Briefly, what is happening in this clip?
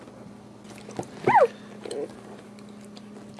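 Newborn Boxer puppies squealing.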